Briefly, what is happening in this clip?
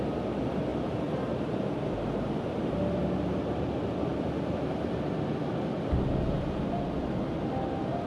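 Steady roar of the Coquihalla River's whitewater rushing through its rock gorge.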